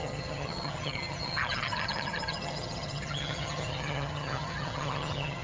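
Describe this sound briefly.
Wild turkey toms gobbling several times while strutting in display. Small songbird chirps and a steady low background noise run underneath.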